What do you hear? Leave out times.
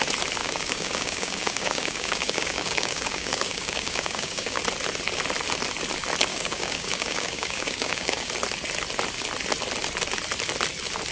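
Steady rain with a dense patter of drops.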